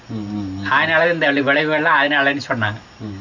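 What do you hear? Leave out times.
An elderly man speaking Tamil in short phrases.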